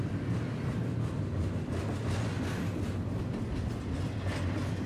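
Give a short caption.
Double-stack intermodal container train of well cars rolling past close by. It makes a steady heavy rumble with scattered wheel clicks and clatter.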